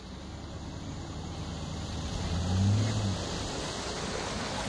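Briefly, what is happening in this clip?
Classic Range Rover engine driving through water-filled muddy ruts, with water and mud splashing.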